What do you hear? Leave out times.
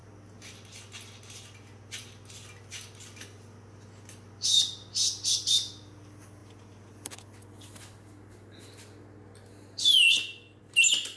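Automaton bird whistle, its piston driven by a wooden cam-and-lever mechanism, chirping in a long run of short, loud calls that each slide down in pitch, like a bird's warble. Before that come light mechanical clicks and a few brief high toots, and a faint steady hum runs underneath.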